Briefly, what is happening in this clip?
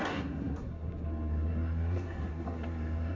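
An excavator's diesel engine runs steadily, its note stepping up and down a few times as the hydraulic grapple works, with a few sharp metallic clicks.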